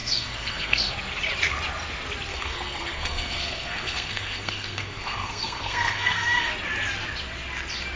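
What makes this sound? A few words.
rooster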